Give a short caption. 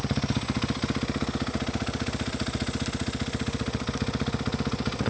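A 2016 Kawasaki KX450F's single-cylinder four-stroke engine idling with an even pulse through a Yoshimura aftermarket exhaust.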